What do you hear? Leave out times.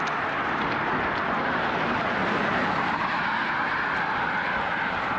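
Steady rushing wind and road noise picked up by a bike-mounted camera while riding a road bicycle at speed, with highway traffic mixed in.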